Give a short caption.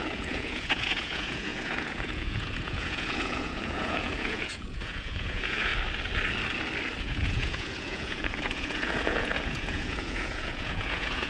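Mountain bike rolling down a frozen trail: tyre noise and the bike rattling over bumps, with wind rushing over the chest-mounted action camera's microphone.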